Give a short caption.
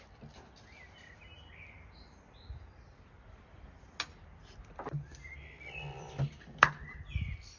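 Scattered clinks and knocks of dishes and cutlery.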